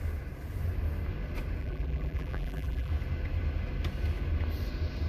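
Steady low rumble of a Range Rover Velar driving slowly, its engine and road noise heard from inside the cabin, with a couple of faint clicks.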